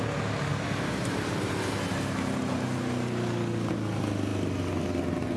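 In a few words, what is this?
race car engine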